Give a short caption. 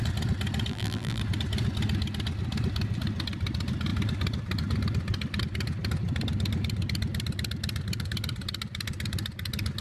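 Carbureted 111 cubic inch S&S V-twin engine of a chopper idling steadily through a Vance & Hines exhaust, with a deep, even rumble.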